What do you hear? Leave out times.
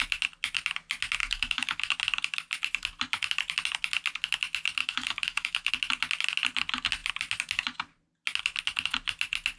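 Fast continuous typing on a custom Dolphin PC mechanical keyboard with a polycarbonate plate, lubed Gateron Raw switches, Hammerworks CRP R4 keycaps and plate and case foam: a dense stream of keystroke clicks.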